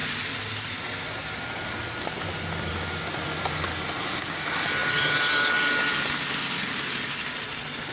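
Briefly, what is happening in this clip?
Bachmann HO-scale Santa Fe EMD F7 locomotive running around its track, its small motor and gears whirring with a light mechanical rattle.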